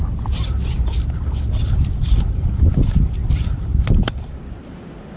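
Handling noise close to the microphone: quick rustling and scraping of a sleeve and rod, over a low wind rumble. Two louder knocks come about two and a half and three and a half seconds in, then it drops to a faint hiss.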